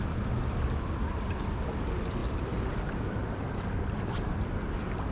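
Steady outdoor noise of wind on the microphone and flowing river water, a low rumble with a wash over it.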